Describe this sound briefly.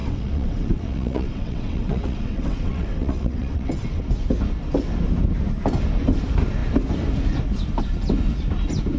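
Train running along the track.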